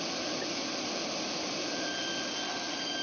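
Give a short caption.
Fanfer electric jointer planing hardwood boards fed over the cutterhead with a push block, the cutting noise changing from pass to pass.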